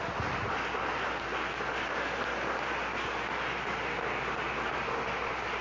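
Congregation applauding: a steady spread of many hands clapping that rises right after the preacher's line and fades as his voice returns.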